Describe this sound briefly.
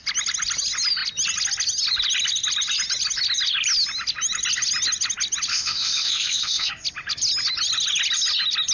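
Bird-trapping lure recording: a dense, continuous mix of small songbird calls, with rapid high-pitched chirping and trills and repeated falling whistles, meant to draw small birds in.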